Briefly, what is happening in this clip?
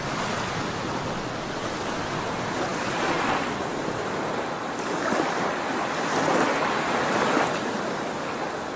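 Small ocean waves washing up on a sandy beach.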